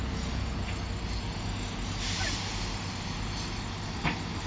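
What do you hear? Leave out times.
Diesel engines of a dump truck and an excavator running.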